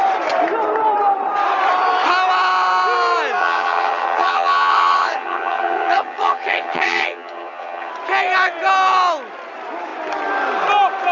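A football crowd chanting and shouting together in the stand: a run of loud sung phrases, each held and then falling away in pitch.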